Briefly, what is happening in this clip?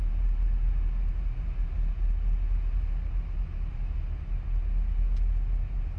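Deep, steady rumble of ship engines as a large container ship and its escorting tug pass close by, with the level wavering constantly.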